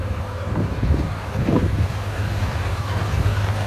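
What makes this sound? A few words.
bus engine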